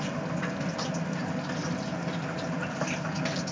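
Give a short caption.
Propane turkey-fryer burner running with a steady hiss, with scattered faint ticks and crackles.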